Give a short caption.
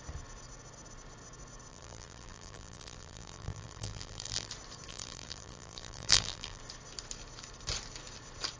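Foil trading-card pack wrapper crinkling and tearing open, with a run of sharp crackles.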